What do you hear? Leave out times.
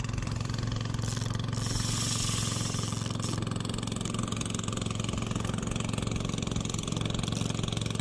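Small fishing boat's engine running steadily, with a steady low hum.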